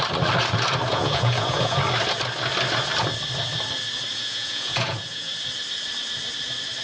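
Hand-cranked stainless-steel honey extractor spinning honeycomb frames, its crank gears whirring and rattling, then winding down about three and a half seconds in. A single knock follows a little later as the frames are handled.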